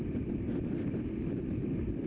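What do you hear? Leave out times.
Steady wind buffeting on a bike-mounted action camera's microphone as a racing bike rides fast on a wet road, a dense low rumble with scattered faint clicks.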